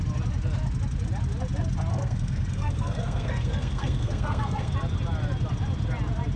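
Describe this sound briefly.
Off-road vehicle engine idling steadily, a continuous low rumble, with several people talking over it.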